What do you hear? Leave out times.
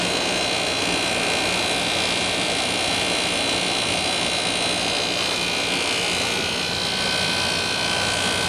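1988 Carrier International Series 27,500 BTU through-the-wall air conditioner running on cooling, heard close at its outdoor side: a steady rush of condenser airflow with a constant hum from its Toshiba rotary compressor. The unit is running normally and already blowing cold.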